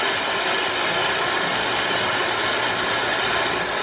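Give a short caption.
Electric abrasive chop saw grinding the jagged cut end of an all-thread rod to take off the burr: a loud, high-pitched grinding.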